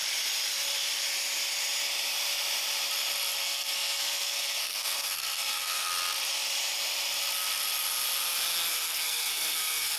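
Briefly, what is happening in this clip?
Corded angle grinder cutting through a car's gear shift lever.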